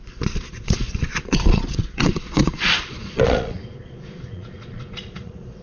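Sharp metal clanks and clicks as a valve spring compressor is handled and set on an aluminium motorcycle cylinder head to take out the valve springs: a quick run of about eight knocks in the first three and a half seconds, then only faint light ticks.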